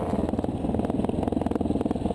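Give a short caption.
2009 Honda CRF230L dual-sport motorcycle's air-cooled single-cylinder four-stroke engine running on a dirt trail, its pitch rising and falling as the throttle opens and closes.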